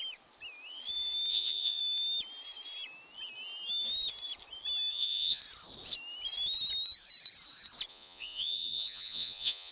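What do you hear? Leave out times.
Bald eaglets begging for food.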